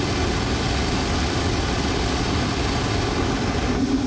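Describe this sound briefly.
Blower-powered furnace burner firing at full output: a loud, steady rushing blast of forced air and flame.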